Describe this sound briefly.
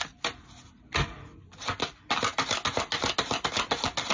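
A deck of oracle cards being shuffled by hand: a burst of quick card clicks, a quieter pause with a few taps.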